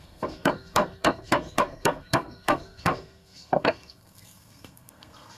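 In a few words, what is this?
meat mallet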